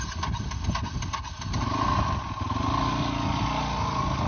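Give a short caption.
Yamaha WR450F four-stroke single-cylinder dirt bike engine running under throttle, its revs rising and falling as the bike is worked through the pothole.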